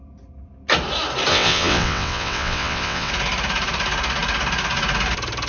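Inboard boat engine starting about a second in and settling into a steady idle, running on newly fitted engine mounts. It drops a little in level after about five seconds.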